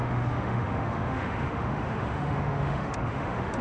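Steady outdoor background noise with a faint low hum, like distant traffic, and two small clicks near the end.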